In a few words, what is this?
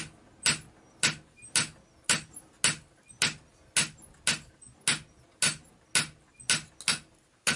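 hammer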